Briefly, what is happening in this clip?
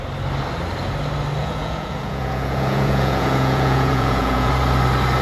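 Diesel engines of heavy loaded log trucks.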